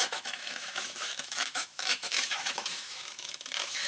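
Sheets of printed craft paper rustling and crinkling as they are lifted, flipped and shifted on a desk, with irregular scratchy swishes and small clicks.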